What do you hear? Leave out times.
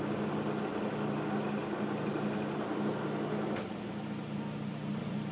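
Logan metal lathe running with a steady hum while the tool takes a cut into the wall of the turning part.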